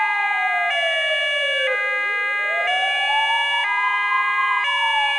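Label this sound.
siren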